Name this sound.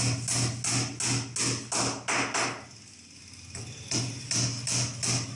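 hammer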